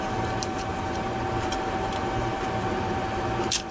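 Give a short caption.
A few sharp clicks and taps of a small circuit board being pried and worked out of a plastic computer-mouse shell, over a steady background hum with a constant whine.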